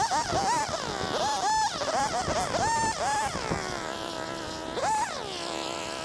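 Small chainsaw revved again and again while cutting up a fallen branch: each squeeze of the trigger sends a high whine climbing sharply, and it glides back down as the trigger is let off.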